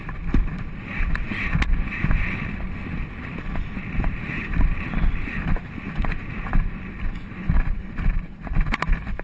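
Polo pony cantering on grass, heard from the saddle: irregular low hoofbeat thumps and small clicks from the moving tack and mallet. Over this there is a steady rushing haze, and two sharp clacks stand out, one about one and a half seconds in and another near the end.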